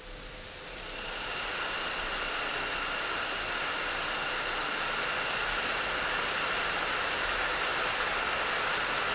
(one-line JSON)
{"title": "Umeå, Verkligheten, sound installation", "date": "2011-05-26 13:57:00", "description": "Sound installation at Ljud 11-Klang Elf-Sound Eleven - Verkligheten gallery exhibition 13.05-27.05.2011", "latitude": "63.82", "longitude": "20.28", "altitude": "23", "timezone": "Europe/Stockholm"}